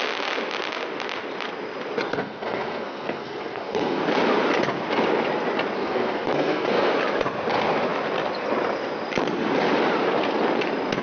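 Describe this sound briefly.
Fireworks going off: many sharp bangs and crackles.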